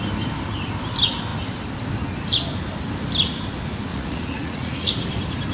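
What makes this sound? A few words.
bird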